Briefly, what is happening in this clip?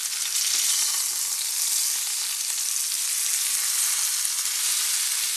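Flour-dredged cod steaks sizzling in hot oil in a frying pan as the pieces are turned over with a spatula.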